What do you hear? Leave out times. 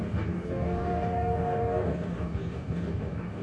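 Wattman trackless electric mall train's whistle sounding a chord of steady tones.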